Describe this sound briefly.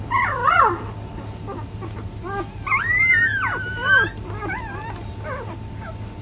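Five-day-old Labrador retriever puppies squeaking and whimpering while they nurse.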